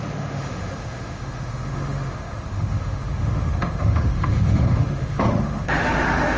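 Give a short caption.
Heavy diesel earthmoving machinery running.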